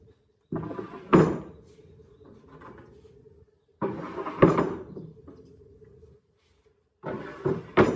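Long rough-sawn wooden planks set down one after another on a wooden workbench: three clattering wood-on-wood knocks, each with two sharp strikes and a brief hollow ring after it.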